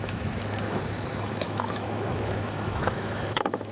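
Prime rib roast sizzling on a wire rack in a hot cast-iron camp Dutch oven: a steady crackling hiss that drops away about three and a half seconds in.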